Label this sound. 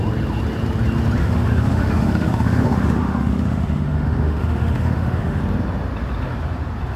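motorcycle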